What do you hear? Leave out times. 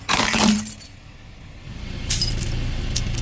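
Car tyre crushing things.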